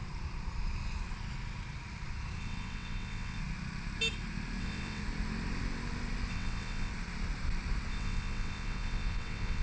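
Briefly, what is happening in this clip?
Riding a motorcycle in traffic: wind buffeting the microphone over engine and road rumble.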